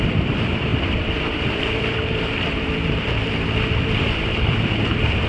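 A small motorboat running steadily under way, its engine a constant hum beneath wind buffeting the microphone and water rushing past the hull.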